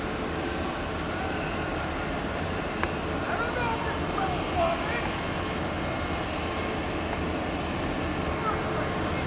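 Steady rumble of diesel engines idling, with faint distant voices over it.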